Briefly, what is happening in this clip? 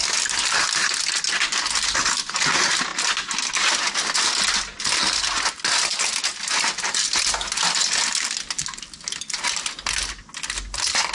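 Fork spreading mashed avocado over a split loaf of bread on aluminium foil.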